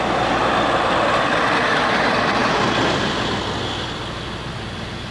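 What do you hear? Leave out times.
A road vehicle passing by.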